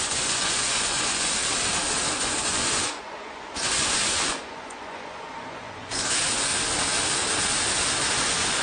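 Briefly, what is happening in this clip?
Electric arc welding on steel, the arc crackling and sizzling in three runs that start and stop abruptly.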